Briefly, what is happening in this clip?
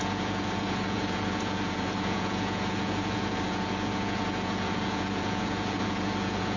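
A machine running steadily, a continuous drone made of several held tones.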